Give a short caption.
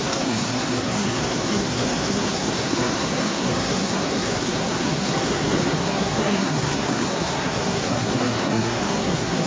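A 1996 Heidelberg Speedmaster SM102 eight-colour sheetfed offset press running: a steady, dense mechanical rush.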